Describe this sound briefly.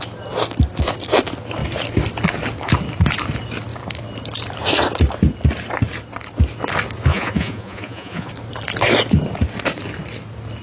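Close-miked eating sounds: lip smacks, wet chewing and finger-sucking as mashed quail egg and curry gravy are eaten off the fingers, in many sharp clicks.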